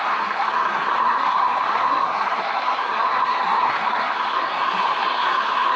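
Model railway diesel locomotive sound playing steadily from a model loco's small onboard speaker, thin and without bass, mixed with model trains running on the track.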